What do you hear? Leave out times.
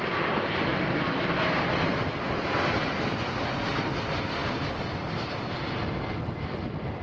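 Airbus A380 jet airliner flying low overhead.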